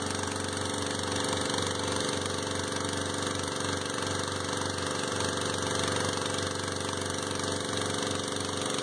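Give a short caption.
Karcher HDS 801B hot-water pressure washer running steadily on its petrol engine, with the hiss of the high-pressure water jet from the lance.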